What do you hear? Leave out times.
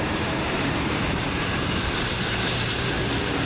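Double-decker bus diesel engines running and pulling away, with cars passing and general city traffic noise.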